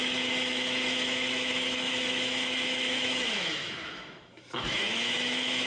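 Ninja Professional Plus blender's motor running at full speed on its ice-crush program, blending a protein shake with ice. About three and a half seconds in it winds down with a falling pitch and stops, then spins straight back up a second later, the stop-and-start pulsing of the ice-crush cycle.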